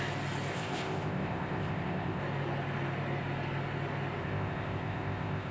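Steady hum and hiss of a running kitchen oven, with one constant low tone and no change in level.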